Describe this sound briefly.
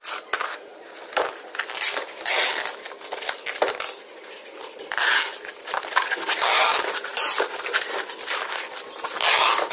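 Old painted canvas being ripped and cut away from its frame: a run of short, irregular rips and scrapes.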